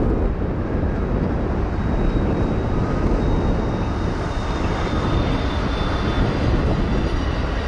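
Amtrak Siemens Charger diesel-electric locomotive running past close by, followed by its passenger cars rolling steadily over the rails. A faint high whine sounds through the middle of the pass.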